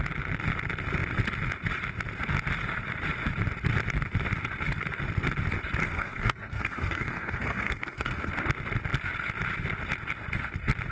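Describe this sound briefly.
Skis running fast over snow, heard through a camera mounted on the ski: a loud, steady rushing hiss with an uneven low rumble from the ski chattering over the snow and wind buffeting the microphone.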